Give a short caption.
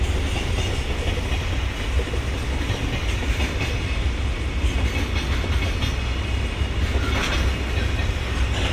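Freight train rolling past, the steady rumble of wagon wheels on the rails with some clickety-clack over rail joints.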